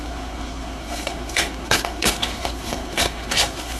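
Tarot cards being shuffled and snapped by hand: a quick run of about eight sharp card flicks and slaps starting about a second in.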